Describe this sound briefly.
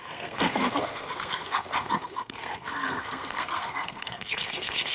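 Close-miked ASMR whispering with no clear words, mixed with a dense rustling from fast hand movements right by the microphone.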